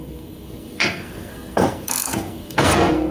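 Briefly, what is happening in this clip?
Hand ratchet clicking in short rapid runs on its back strokes while tightening a large swing-arm pivot nut on a motorcycle frame.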